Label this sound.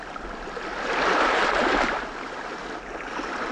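ocean waves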